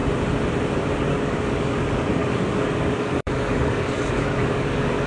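Steady drone of idling fire-truck engines, with a constant hum running through it. It drops out for a moment about three seconds in.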